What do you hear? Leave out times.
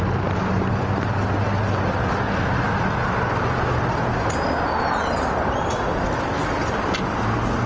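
A motor vehicle engine idling with a steady low hum, over continuous road traffic noise.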